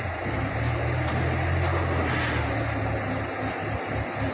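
Diesel engine of a hydra pick-and-carry hydraulic crane running, a low drone that turns into a quick pulsing throb near the end. A short hiss comes about halfway through.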